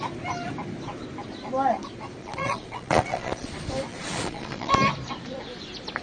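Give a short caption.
Chickens clucking, in short scattered calls.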